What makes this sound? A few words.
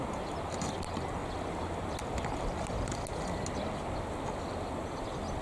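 river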